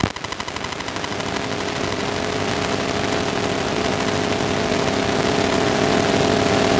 Jūrmala, Latvia, EMF at firefighters; base
slow walk with electromagnetic device Ether around Jurmala's firefighters base
Vidzeme, Latvija, 21 July 2020